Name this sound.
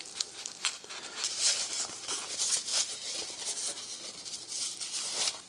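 packaging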